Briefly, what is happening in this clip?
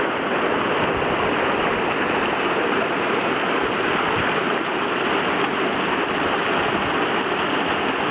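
Steady rushing of a small forest stream tumbling over rocky cascades and small waterfalls.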